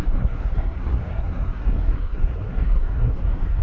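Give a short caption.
Steady low rumble of jet aircraft engines, with wind buffeting the microphone.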